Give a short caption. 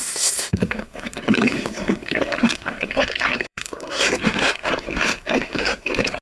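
Close-miked bites and chewing of glazed roast chicken.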